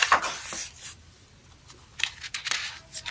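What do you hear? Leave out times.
Paper pages of a large picture book being turned by hand.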